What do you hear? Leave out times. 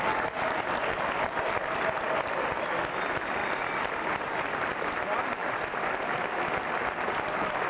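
A large audience applauding steadily for the whole stretch, with some voices calling out over the clapping.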